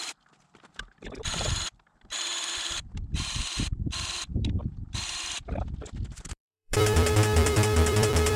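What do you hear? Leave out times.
Cordless battery grease gun's motor running as it pumps grease into the plough's grease fittings until grease comes out.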